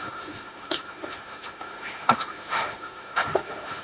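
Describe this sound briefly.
People chewing instant noodles close to the microphone: irregular wet mouth clicks and smacks, with a faint steady high-pitched hum underneath.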